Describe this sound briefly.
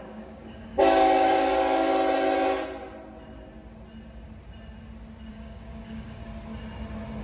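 Freight diesel locomotive's multi-chime air horn blowing three blasts, sounded for an upcoming grade crossing.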